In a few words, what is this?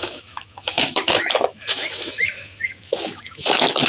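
duck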